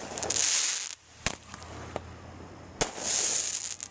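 Aerial firework shells bursting overhead: a sharp bang right at the start, another about one and a half seconds in, and a third about three seconds in. The first and third bangs are each followed by a hissing crackle lasting under a second.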